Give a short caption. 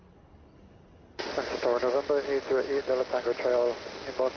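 Air traffic control radio transmissions.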